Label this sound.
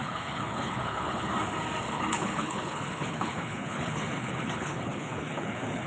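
freight train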